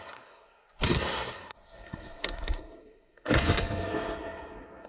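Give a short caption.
Four shotgun shots fired at thrushes flying over, each sharp crack trailing off in a long echo through the trees.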